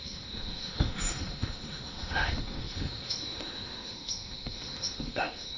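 A steady, high-pitched insect trill, with low rustling and handling noise beneath it.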